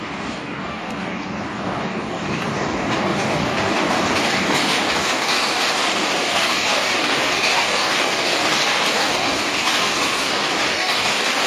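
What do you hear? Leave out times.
R62A subway train running across a steel elevated structure overhead.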